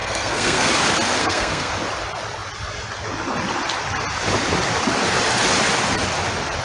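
Shallow water washing over a rocky, cobbled shore, swelling twice and easing off again.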